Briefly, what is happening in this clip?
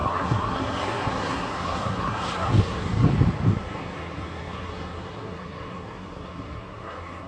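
Passenger train's rumble fading steadily as its rear coaches draw away down the track.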